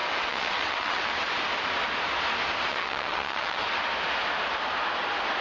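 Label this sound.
jet engine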